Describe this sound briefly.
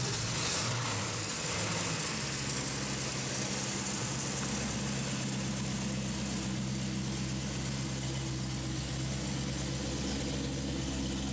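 1969 Shelby GT500's 428 Cobra Jet big-block V8 idling steadily.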